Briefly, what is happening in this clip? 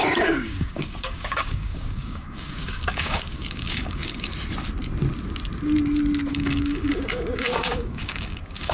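Metal cooking pot and lid clattering as they are set down.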